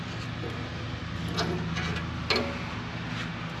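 Steady low machine hum, with a few faint clicks about one and a half, two and a half and three and a half seconds in.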